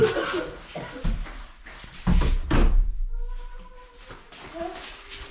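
A front door being pulled shut, closing with a thud about two and a half seconds in.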